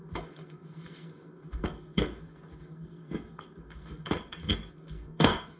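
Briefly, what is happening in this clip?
A kitchen knife tapping and scraping on a plastic cutting mat as it cuts biscuit dough into strips, with scattered clicks and knocks as the pieces are handled and set on a plate. A steady low hum runs underneath.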